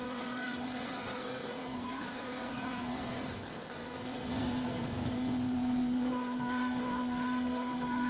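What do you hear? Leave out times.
CNC wood router spindle running at high speed as the bit cuts wood, a steady hum over a continuous hiss of cutting.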